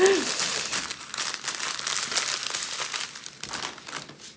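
Crinkling and rustling of small plastic bags of diamond painting drills being handled and squeezed back into their packet. The rustling dies down shortly before the end.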